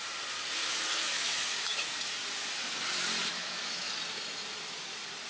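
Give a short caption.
Noodles stir-frying in a large steel wok over a gas burner: a steady sizzle and hiss that swells in several surges as the food is tossed. A metal spatula clinks against the wok now and then.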